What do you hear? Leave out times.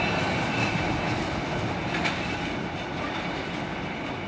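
Freight train of intermodal wagons loaded with trailers and containers rolling past close by, wheels clicking over rail joints.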